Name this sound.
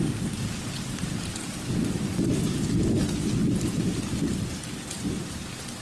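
thunder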